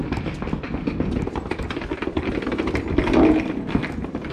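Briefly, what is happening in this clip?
Wheels of a rolling suitcase rattling over brick paving: a dense, irregular stream of small clicks and taps.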